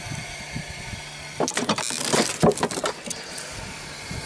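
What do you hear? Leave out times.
Pressure-washer pump running steadily to drive a water-hydraulic log splitter, its sound dropping for several stretches as the load on the ram changes. Sharp cracks and knocks come in clusters from logs splitting and wood being handled on the steel table.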